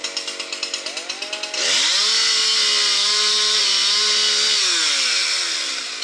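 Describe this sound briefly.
Two-stroke chainsaw cutting into an ash trunk at full throttle in three long stretches, the revs dropping and climbing back up between them.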